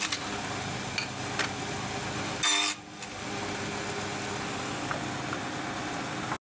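Table saw running steadily, its blade cutting box-joint notches through an upright spruce board twice, about three seconds apart, each cut a short loud burst over the motor's hum. The sound cuts off suddenly near the end.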